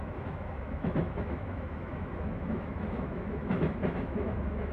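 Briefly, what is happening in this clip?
Keio 5000 series commuter train running at speed, heard from inside a passenger car: a steady low rumble of wheels on rail, with irregular sharp clacks as the wheels cross rail joints.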